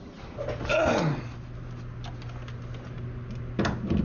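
A man's short grunt about a second in, then a low steady hum, and a few sharp metal knocks near the end as a cordless power tool is set against the rear shock's mounting bolt.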